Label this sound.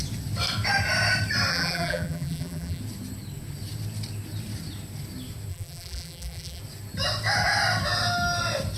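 rooster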